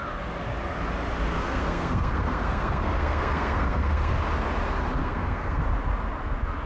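A road vehicle passing, its tyre and engine noise swelling about one and a half seconds in and easing off again, over a steady low rumble of wind on the microphone.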